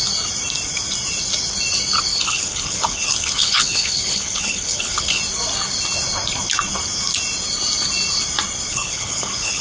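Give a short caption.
A person eating Maggi instant noodles from a fork.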